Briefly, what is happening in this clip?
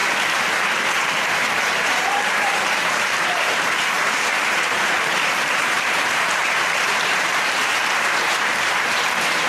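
Large audience applauding steadily, a dense even clapping that eases slightly as it goes on, with a few voices calling out above it.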